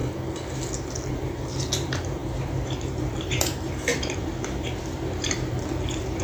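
Close-miked wet chewing of a full mouthful of butter naan and chicken, with scattered sharp smacking clicks over a steady low hum.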